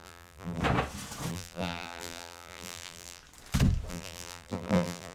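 Plastic crinkling as a pack of card sleeves is handled, with a few short knocks and a louder thump nearly three and a half seconds in.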